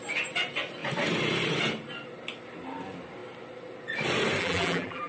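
Industrial sewing machine stitching in short runs: a few quick stabs soon after the start, a run of about a second, then another short run near the end.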